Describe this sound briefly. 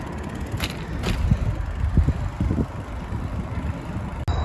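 Riding noise while cycling.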